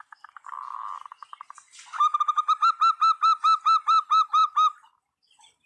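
Zebra dove (perkutut) calling: a rolling trill that breaks into quick pulses, then a loud run of about a dozen arched cooing notes, roughly five a second, ending about four and a half seconds in. A new phrase starts right at the end.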